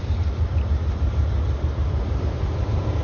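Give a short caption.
Two GE BB36-7 diesel-electric locomotives rolling up with empty freight wagons and passing close.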